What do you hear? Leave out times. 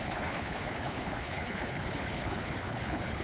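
Pacific surf washing up a sandy beach: a steady rush of small breaking waves.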